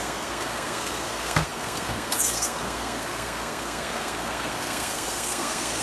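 Steady background din at a fish counter, with one sharp knock a little under one and a half seconds in and a brief high scrape just after, as a chef's knife and hand work a salmon fillet on a plastic cutting board.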